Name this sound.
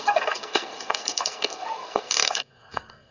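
knife chopping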